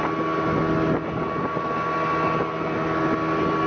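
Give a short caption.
Motorboat engine running steadily with the boat underway.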